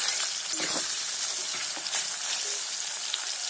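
Sliced onions frying in hot oil in a kadai with bay leaves and green chillies: a steady sizzle, with a few short scrapes of a spatula stirring them. The onions are in their early, still-pale stage of being fried until brown.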